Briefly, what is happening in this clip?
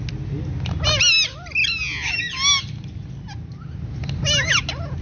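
Pet parrots, Indian ringneck parakeets with cockatiels, calling in runs of short, high squawks and chirps.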